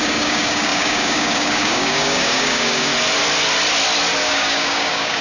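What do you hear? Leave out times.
Drag race cars at the starting line, engines revving unevenly.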